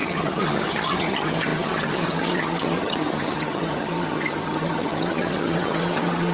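Water dripping and scattered small clicks and taps as a live lobster is handled over a stainless-steel kitchen sink, over a steady low hum.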